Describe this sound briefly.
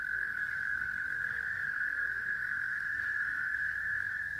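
Frogs trilling: long, unbroken high trills, two or three overlapping at slightly different pitches.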